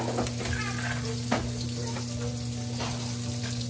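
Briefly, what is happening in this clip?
Aromatics and dried chili sizzling in hot oil in a steel wok, stirred with a spatula that now and then knocks and scrapes against the pan.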